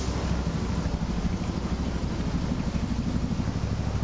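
Deep-fryer oil sizzling as a wire basket of cheese balls is lifted out, with a brief hiss right at the start, over a steady low rumble.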